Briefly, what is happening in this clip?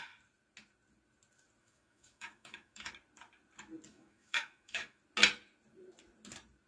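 A metal spoon clinking and scraping against a clay tagine dish while seafood is stirred in it: an irregular scatter of small clinks with a few louder knocks.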